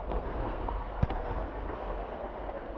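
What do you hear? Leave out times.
Hot-spring water running and splashing down a narrow rock channel, close to the microphone, with a low rumble underneath.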